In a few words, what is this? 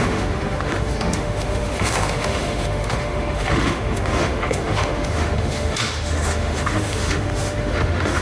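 frost scraping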